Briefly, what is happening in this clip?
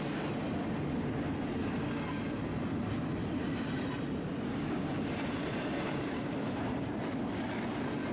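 CSX intermodal freight train's double-stack container cars passing close at speed: a steady, unbroken rumble and clatter of steel wheels on the rails.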